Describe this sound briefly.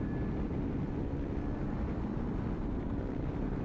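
KTM RC 390 single-cylinder engine pulling at high speed in sixth gear, a steady drone heard from the rider's position with wind rush over it.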